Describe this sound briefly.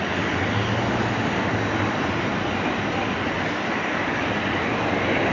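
Airbus A321 jet engines running as the airliner lands and rolls out on the runway.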